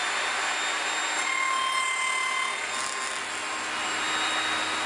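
Table saw running with a steady whine while its blade cuts a box-joint slot in an MDF board pushed through on a crosscut sled.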